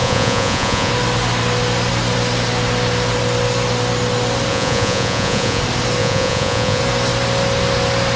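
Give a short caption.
Steady mechanical drone with several held hum tones over a rushing noise, as of engines or heavy machinery running.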